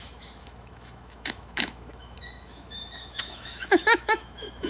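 A metal straw and ice cubes clinking against a glass of iced coffee: a few sharp clinks, each leaving a brief glassy ring. About four seconds in comes a quick run of short, squeaky pitched sounds.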